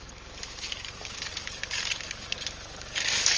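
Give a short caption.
African elephant browsing a bush, its trunk stripping leaves and breaking twigs: scattered sharp snaps and crackles.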